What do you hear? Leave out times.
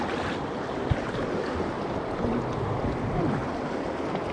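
Rushing water of a shallow, rocky river rapid, growing louder as the pontoon boat is hauled up into it.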